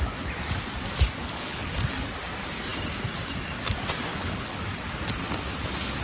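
Yamatokihokori, a nettle-family wild green, having its upper leaves stripped from the harvested stems: about six short, sharp snaps and clicks at uneven intervals over faint rustling.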